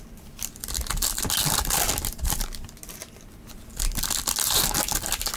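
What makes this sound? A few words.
card pack wrapper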